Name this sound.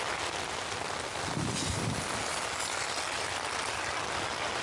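rain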